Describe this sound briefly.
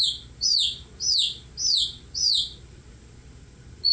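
Baby chick peeping.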